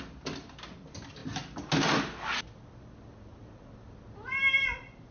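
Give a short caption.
A run of knocks and thumps.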